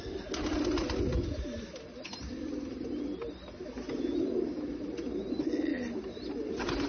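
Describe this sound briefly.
A flock of domestic pigeons cooing over one another in repeated low calls, with now and then a rush of wing flapping.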